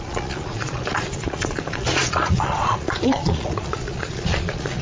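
An opossum eating, chewing with quick, irregular smacking clicks and a few short hissy breaths.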